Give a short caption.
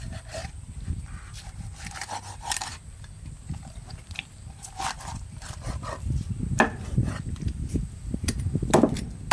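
Meat cleaver chopping a whole raw chicken through flesh and bone on a thick wooden chopping block.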